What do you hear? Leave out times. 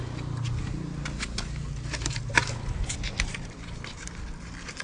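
Close handling noise.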